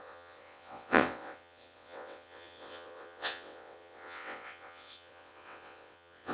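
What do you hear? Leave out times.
Knife cutting bell peppers on a wooden cutting board.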